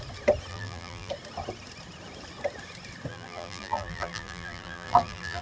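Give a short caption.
Shimano Saragosa spinning reel being cranked under the load of a hooked fish on a jigging rod.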